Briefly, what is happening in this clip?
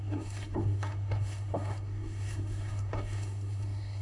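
Hands kneading and shaping bread dough on a countertop.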